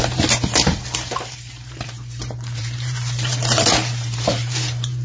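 Plastic shrink wrap being torn and crinkled off a cardboard trading-card box, in irregular crackling bursts, loudest about three and a half seconds in. A steady low hum runs underneath.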